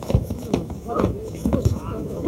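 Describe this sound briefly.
Irregular thuds of a basketball bouncing and players' sneakers hitting a hard outdoor court during play.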